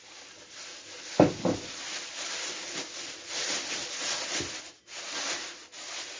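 Plastic cling film rustling and crinkling as it is handled around a ball of bread dough, with a soft thump about one and a half seconds in and a smaller one about four and a half seconds in as the dough is set on the stone countertop.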